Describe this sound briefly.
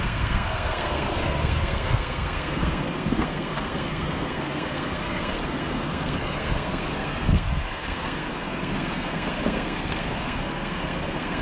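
A vehicle engine idling steadily under a faint hiss, with a few short knocks scattered through.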